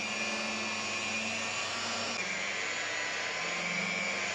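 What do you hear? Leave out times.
Electric rotary polisher with a foam pad running on car paint.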